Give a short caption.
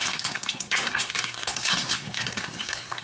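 Egg-coated beef and potato kebabs deep-frying in hot oil: a dense, continuous crackling sizzle that starts as the first kebab goes into the oil, with louder pops here and there as more kebabs are slipped in.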